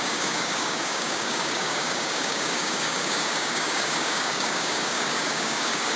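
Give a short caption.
Stream water cascading over rocks in a small waterfall, a steady rushing splash that does not change.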